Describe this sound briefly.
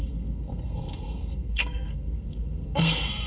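A person chewing a mouthful of a tortilla-style wrap with closed lips.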